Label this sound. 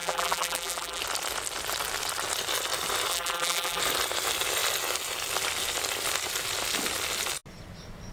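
frying food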